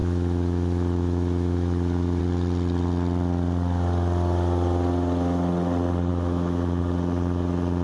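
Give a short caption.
Aviat Husky bush plane's piston engine and propeller running at takeoff power through the takeoff roll and climb-out: a steady, loud drone.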